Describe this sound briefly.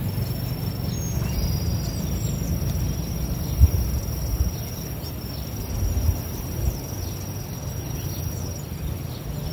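Lakeside ambience: a steady high-pitched insect trill that breaks off a few times, over a low rumble of wind on the microphone.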